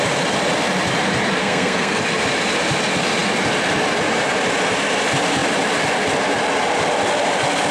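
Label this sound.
passenger train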